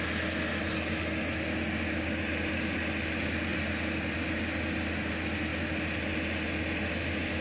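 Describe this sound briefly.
Crawler-type rice combine harvester running steadily while it cuts and threshes rice: an even, unbroken engine-and-machinery drone with a strong low hum and a steady higher tone over it.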